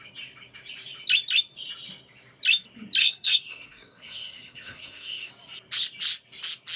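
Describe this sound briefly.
Budgerigars chirping and warbling, a running chatter of short, sharp chirps.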